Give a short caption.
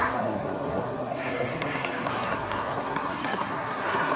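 Interstate highway traffic heard from on the overpass: a steady rush of tyres with rapid clacking as vehicles cross the deck, and a high whine that drifts slightly in pitch.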